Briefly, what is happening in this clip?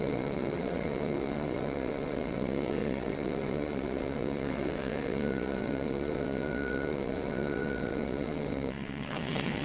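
Steady machinery hum holding several fixed tones.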